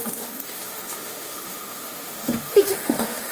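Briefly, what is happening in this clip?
Besan-battered bread sandwiches deep-frying in hot oil in a kadhai, sizzling steadily; the sizzle comes up suddenly as a sandwich is lowered into the oil.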